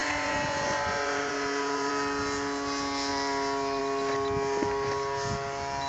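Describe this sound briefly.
Electric radio-control model warplane flying overhead: its motor and propeller give a steady buzzing whine that slowly sinks in pitch.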